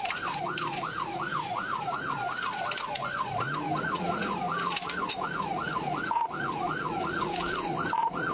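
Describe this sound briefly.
Police patrol car siren in fast yelp mode.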